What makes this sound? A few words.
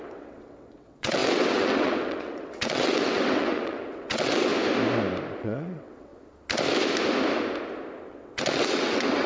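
rifle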